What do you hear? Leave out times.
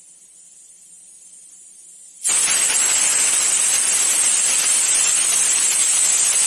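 Stovetop pressure cooker venting steam through its weight valve.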